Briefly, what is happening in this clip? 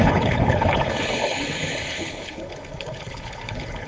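Underwater water noise picked up by the camera.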